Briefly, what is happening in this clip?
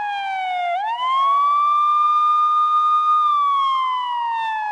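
Police siren wailing: each cycle climbs quickly, holds a high note.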